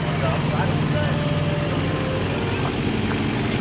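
A large truck engine idling nearby: a steady, loud low hum that holds one pitch, with faint voices over it.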